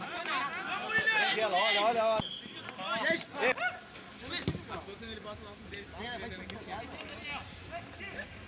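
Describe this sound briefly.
Shouting voices of players on a grass football pitch during a match, coming in several bursts, with a few short knocks between them.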